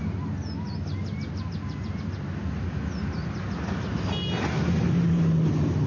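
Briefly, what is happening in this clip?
Crawler excavator's diesel engine running steadily under load, with scrapes and knocks as the bucket digs and dumps soil. Road traffic passes alongside.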